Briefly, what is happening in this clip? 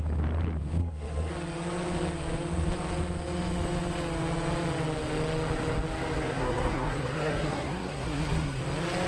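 Multirotor drone's motors and propellers running, heard from its onboard camera: a steady whine in several tones whose pitch wavers up and down as the craft manoeuvres, with some wind noise.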